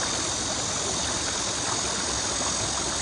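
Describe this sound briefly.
Shallow river riffle.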